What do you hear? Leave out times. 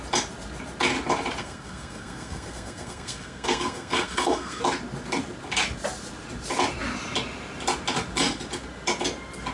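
Colored pencil scratching on paper in short, irregular shading strokes, with scattered small clicks and knocks of pens and markers on the tabletop.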